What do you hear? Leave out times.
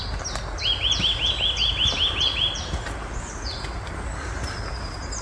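Songbirds singing.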